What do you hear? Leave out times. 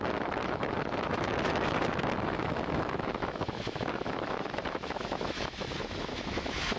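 Strong, gusty storm wind from a nearby supercell thunderstorm buffeting the microphone.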